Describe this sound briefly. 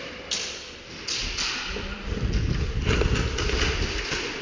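Footsteps and gear thudding as an airsoft player moves between cover, with several sharp cracks that echo in a large open shed.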